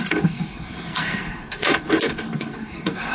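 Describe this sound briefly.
Heavy battery cables being handled and their metal lugs set onto lithium battery terminals.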